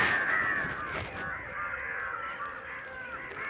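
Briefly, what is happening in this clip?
A large flock of birds gathering at a roost, many harsh calls overlapping without a break.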